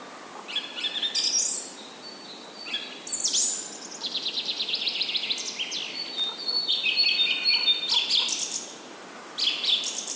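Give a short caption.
Small birds chirping and singing: one short high phrase after another, with a few fast trills, separated by brief pauses.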